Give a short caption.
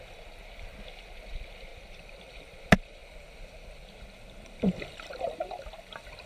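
Waterfall plunge pool heard underwater: churning bubbles rumble loudly.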